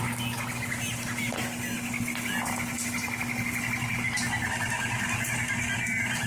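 Rostock MAX delta 3D printer printing: its stepper motors whine in quick, shifting pitches as the print head moves, over a steady hum. A knock at the start and a couple of faint clicks.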